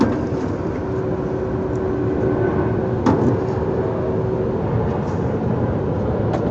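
Strong wind rushing steadily, with a few sharp knocks.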